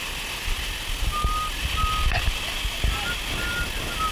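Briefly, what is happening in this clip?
Open beach ambience.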